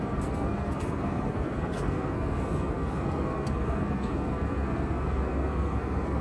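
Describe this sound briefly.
Steady drone of an airliner cabin in flight, engine and airflow noise, with a few light clicks of a metal knife and fork on a china plate.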